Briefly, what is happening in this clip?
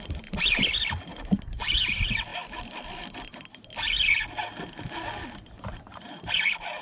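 Spinning reel being cranked, its drag giving line in short bursts, while a smallmouth bass is fought to the boat.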